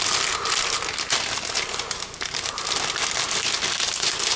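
Clear plastic bag crinkling and rustling as hands open it and handle the plastic model-kit sprues inside, with one sharp click about a second in.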